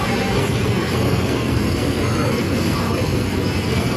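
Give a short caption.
Steady amusement park ambience: a constant low rumble and hum with faint distant voices mixed in.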